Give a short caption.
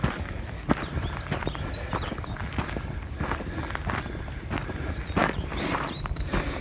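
Footsteps on a dirt and gravel trail at a steady walking pace, with voices in the background.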